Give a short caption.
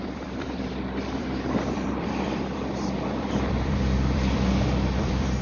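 Engine and road noise heard from inside a moving minibus.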